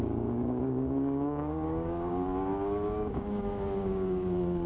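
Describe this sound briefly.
Kawasaki ZX-10R inline-four through an Austin Racing full-system titanium GP exhaust, under way.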